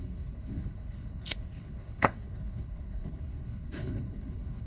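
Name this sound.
scissors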